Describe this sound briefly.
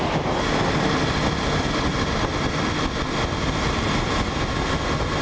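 Motorcycle riding at a steady cruising speed, heard through a bike-mounted action camera.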